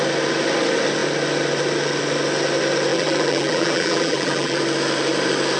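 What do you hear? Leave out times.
Farm stock diesel tractor engine under full load pulling a weight-transfer sled, running steadily at a constant pitch.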